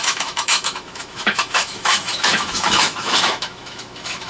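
Handling noise from a tin toy robot being worked on by hand: irregular clicks, taps and scrapes of its sheet-metal body and parts, busiest in the middle.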